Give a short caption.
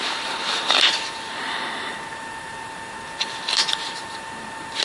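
Soft plastic coin flips holding gold coins being handled, crinkling faintly, with three sharp clicks.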